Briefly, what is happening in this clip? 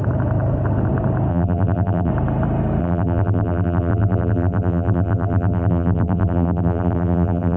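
Royal Enfield Scram 411's 411 cc air-cooled single-cylinder engine running under way, over road and wind noise.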